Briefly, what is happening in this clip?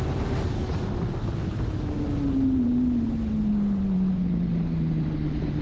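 Yamaha R1's inline-four engine heard on board at speed over heavy wind rush. Its pitch falls away as the rider slows for a corner.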